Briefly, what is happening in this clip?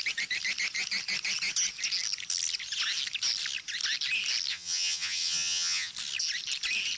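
Swiftlet lure-call recording: many swiftlets chattering in fast, high twittering trills, dense and unbroken. It is the 'outside' call played at a swiftlet house to draw passing birds in.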